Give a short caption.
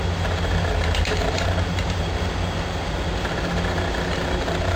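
A steady low hum.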